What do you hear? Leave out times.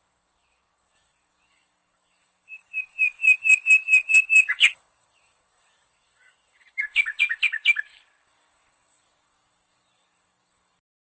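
A songbird singing.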